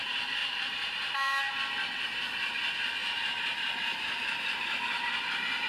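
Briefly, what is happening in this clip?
Train running sound: a steady rumble and rattle of rolling stock.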